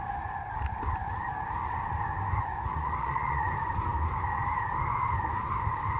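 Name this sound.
wind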